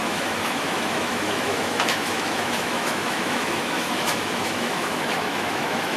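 A hooked catfish thrashing at the surface near the bank, giving a few short, sharp splashes about two to four and a half seconds in, over a steady hiss.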